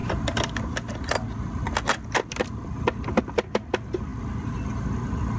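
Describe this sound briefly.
A cassette clattering and clicking as it is pushed into a Juliette cassette recorder and its door is pressed shut, a quick run of sharp plastic clicks.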